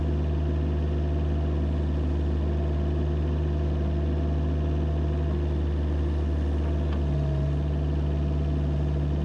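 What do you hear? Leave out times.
Mini excavator engine running steadily, its note shifting briefly a few times.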